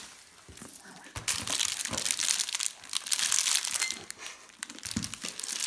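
Crinkling of a new handbag's packing, the clear plastic wrap and paper stuffing, as hands turn the bag over, with a dull knock of the bag being handled near the end.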